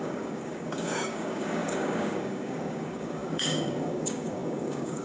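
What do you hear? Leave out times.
Metal spoon clinking against a ceramic soup bowl while scooping broth and noodles.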